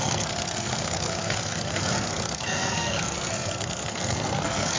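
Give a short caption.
Racing powerboat engines running hard at speed, a steady loud drone.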